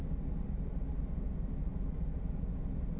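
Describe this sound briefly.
A car's engine and tyres give a steady low rumble while driving.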